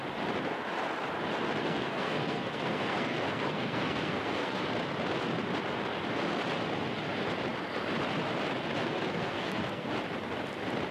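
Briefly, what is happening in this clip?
Case IH 500 Quadtrac tractor's engine running steadily under load as it pulls a 47 ft anhydrous ammonia applicator.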